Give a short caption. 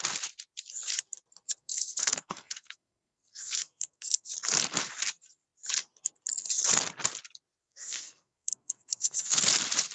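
Irregular bursts of rustling and handling noise over a video call's microphone, broken up by short silent gaps, with no voice.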